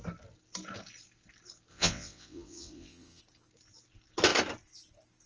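Cornflour-coated sweet corn kernels frying in hot oil in an iron kadai: a faint crackle with a few sharp pops, the loudest about four seconds in.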